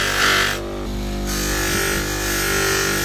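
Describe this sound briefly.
Bench grinder with a cloth buffing wheel running at speed, a steady motor hum with a hissing rub as polished steel parts are held against the wheel.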